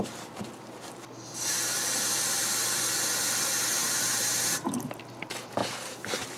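A thin stream of water pouring into a cut-off plastic gallon jug of powdered popcorn ceiling texture, a steady splashing hiss for about three seconds that stops suddenly. A few faint scrapes from the mixing stick come before and after it.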